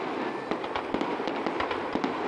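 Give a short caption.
Aerial fireworks shells bursting in rapid succession.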